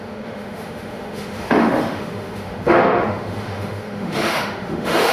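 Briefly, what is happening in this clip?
Surform rasp worked by hand along the edge of a wooden Greenland kayak paddle blank: about a dozen short rasping strokes.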